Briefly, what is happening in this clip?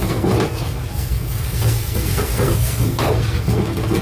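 Metal spoon stirring and scraping in an aluminium wok of simmering cornstarch-thickened soup, with scattered clinks against the pan over a steady low rumble.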